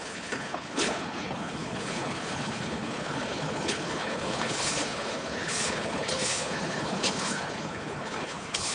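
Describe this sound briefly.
Vertical hydraulic briquetting press for cast-iron chips running: a steady loud hydraulic power-unit noise, with irregular sharp metallic knocks as the ram presses and ejects iron-chip briquettes.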